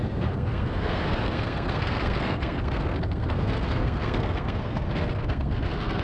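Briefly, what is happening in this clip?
A toboggan's runners scraping and clattering over packed snow on a downhill run, with wind buffeting the camera's microphone.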